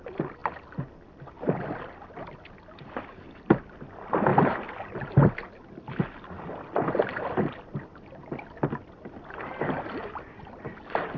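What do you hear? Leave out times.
Rowboat rowed steadily.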